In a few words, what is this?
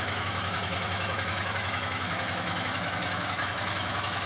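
motorcycle engine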